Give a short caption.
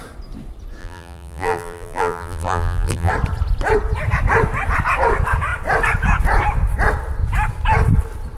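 Dog barking and yipping in repeated short bouts, busiest in two long spells, over a low rumble.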